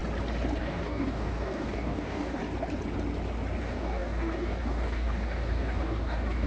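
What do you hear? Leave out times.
A small stream flowing steadily.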